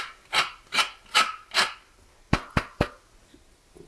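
Pepper mill grinding black pepper: about five crunching twists at roughly two and a half a second, stopping about two seconds in. Then three quick, sharp knocks.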